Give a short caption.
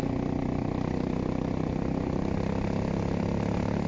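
2006 Suzuki S40 Boulevard's 650cc air-cooled single-cylinder engine and exhaust running steadily at cruising speed on the road.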